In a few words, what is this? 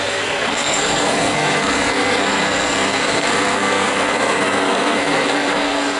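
hammer drill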